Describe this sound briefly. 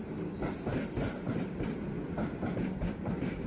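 Long freight train of BCN covered wagons rolling past close by, its steel wheels clacking rapidly and continuously over the rail joints.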